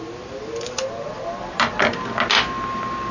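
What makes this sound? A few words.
pickup winder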